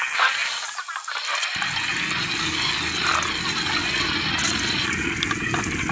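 Dense crackling, sizzling noise, with a low rumble joining in about one and a half seconds in.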